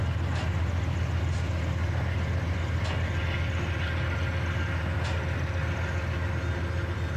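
Amtrak train's steel-wheeled express boxcars rolling past close by: a steady low rumble of wheels on rail, with a few sharp clicks scattered through.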